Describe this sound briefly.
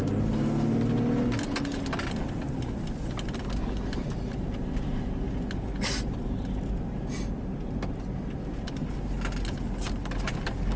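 2002 Chevy TrailBlazer's inline-six engine and tyres heard from inside the cab while driving slowly.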